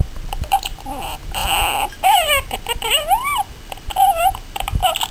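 Budgerigar chattering and warbling with its head down inside a drinking glass: a busy run of short, quickly gliding chirps and garbled talk-like notes, with a few sharp taps.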